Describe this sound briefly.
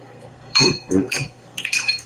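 Metal fork clinking and scraping several times against a glass bowl while scooping up collard greens.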